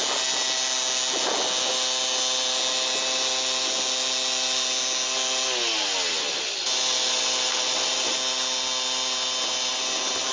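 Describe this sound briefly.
Petrol engine of a portable bandsaw sawmill running steadily as the blade cuts through a log.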